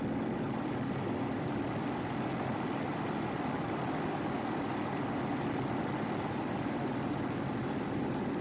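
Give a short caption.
Yak-52's nine-cylinder Vedeneyev M-14P radial engine and propeller running steadily under power.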